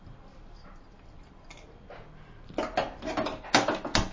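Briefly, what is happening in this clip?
Aluminium pressure cooker being handled: the lid and handle clank and clatter as it is closed up and set on the gas burner.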